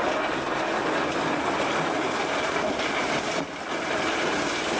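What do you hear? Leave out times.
Industrial wood crusher running under load, a continuous dense grinding with constant cracking and crackling as it shreds waste wood into chips.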